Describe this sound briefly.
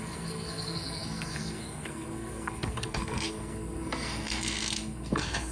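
An entry door being opened and passed through.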